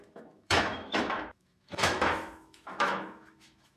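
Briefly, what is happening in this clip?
A heavy electric motor being shoved and rocked in a sheet-steel planer base, trying to seat it on its mounting studs. Irregular clunks, thuds and scrapes of metal against metal.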